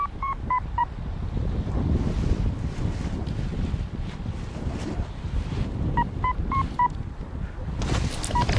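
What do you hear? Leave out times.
Paragliding variometer beeping in three runs of quick short beeps, the pitch stepping up and back down within a run. The beeps are its climb tone, signalling rising air. Steady wind rumble on the microphone runs underneath.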